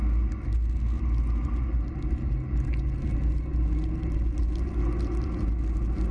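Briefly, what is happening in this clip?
Wind rushing and buffeting over the microphone of a mountain bike descending a paved road at speed, with a steady tyre hum that slowly rises and falls in pitch.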